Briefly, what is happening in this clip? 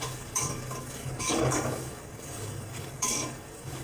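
Steel spatula scraping and clinking against a metal kadai while stirring dry-roasting grated coconut, dried red chillies and coriander seeds. About four sharp clinks.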